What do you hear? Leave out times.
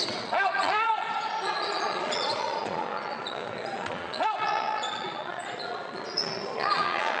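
Basketball game sounds in a gymnasium: many indistinct voices of spectators and players calling out over one another, with a basketball bouncing on the court floor.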